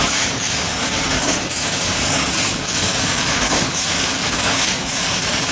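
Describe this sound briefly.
Metal laser cutter cutting 2 mm aluminium sheet.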